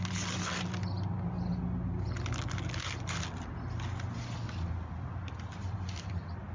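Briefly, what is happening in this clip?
Paper wrapping crinkling, rustling and tearing in irregular bursts as a sandwich is unwrapped from a paper bag and checkered wax paper, with a few louder rips. A steady low hum runs underneath.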